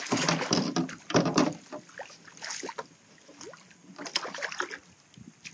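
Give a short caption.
Water sloshing and splashing against a kayak in irregular bursts, with a few sharp knocks.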